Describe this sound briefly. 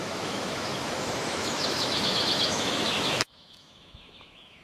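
Steady outdoor hiss with birds chirping over it.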